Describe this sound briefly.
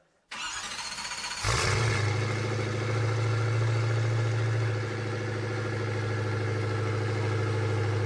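Koenigsegg Agera RS's twin-turbo V8 starting.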